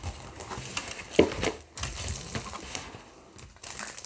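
A large plastic-covered diamond painting canvas being handled and smoothed on a table: rustling and crinkling with light taps, and one sharper knock about one and a half seconds in.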